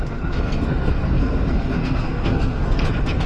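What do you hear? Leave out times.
Running noise of an electric train heard from inside the car.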